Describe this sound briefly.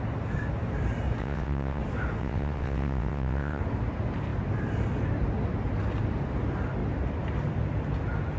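Steady low rumble of city traffic.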